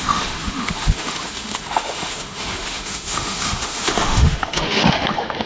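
Footsteps crunching and rustling through dry leaf litter and brush, with twigs crackling underfoot, uneven and growing louder about three and a half seconds in.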